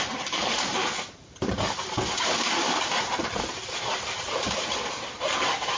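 A long metallic latex modelling balloon (a 260) being twisted and wrapped by hand: faint rubber rubbing and squeaking in many short scrapes, with a brief pause about a second in.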